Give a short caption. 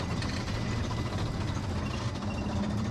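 Steep-grade rail monorail car's drive unit running steadily with a mechanical rattle as the car travels along its rail.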